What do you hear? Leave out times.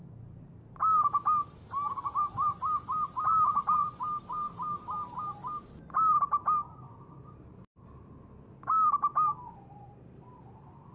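Zebra dove (perkutut) cooing.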